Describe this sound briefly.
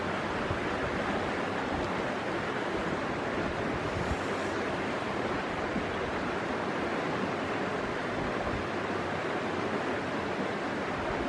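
Creek water running over stones, a steady rushing.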